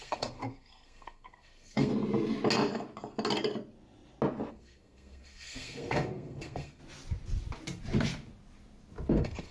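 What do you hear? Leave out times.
Foil pouch of wet cat food crinkling as it is handled and squeezed out, with ceramic bowls knocking and clinking, in irregular bursts.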